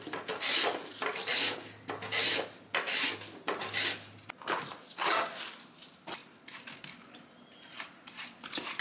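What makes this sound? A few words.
food slicing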